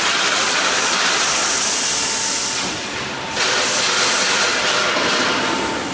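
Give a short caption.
Metal stud and track roll forming machine running.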